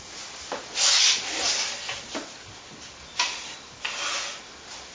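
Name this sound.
table saw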